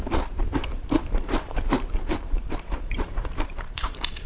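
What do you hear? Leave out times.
Biting and crunchy chewing of a crisp sesame-seed biscuit: a dense run of short crackles with brief pauses between mouthfuls.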